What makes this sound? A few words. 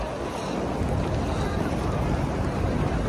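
wind noise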